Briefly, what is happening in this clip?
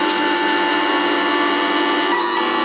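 Mini CNC plotter built from salvaged DVD-drive stepper motors drawing with a pen.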